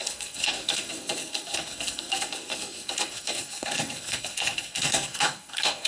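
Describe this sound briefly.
Irregular small clicks and light metal taps from a Torx T15 screwdriver loosening the CPU heatsink screws inside a desktop PC case, coming in clusters with a couple of short pauses.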